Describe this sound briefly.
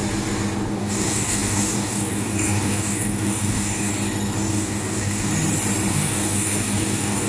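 Steady mechanical hum of a small electric motor or fan.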